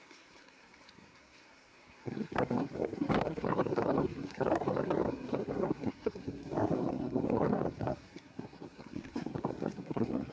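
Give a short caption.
Wind buffeting the phone's microphone in gusts.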